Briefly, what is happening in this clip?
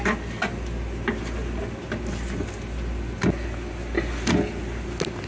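Knife and mackerel fillets being handled on a cutting board: scattered light knocks and taps.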